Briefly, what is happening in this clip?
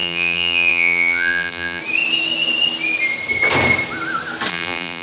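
A man whistles a short tune in steady, stepping notes.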